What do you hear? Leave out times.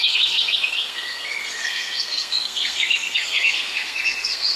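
Several songbirds singing at once.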